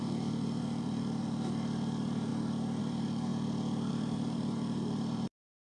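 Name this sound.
hum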